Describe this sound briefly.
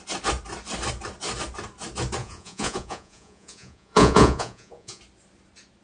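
Carrot rubbed up and down a metal box grater on a cutting board: a fast run of rasping strokes, a short pause.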